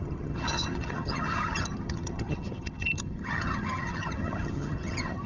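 Spinning reel being cranked in two short spells to bring in line, with a cluster of sharp clicks and taps in between, over a steady background of wind and water.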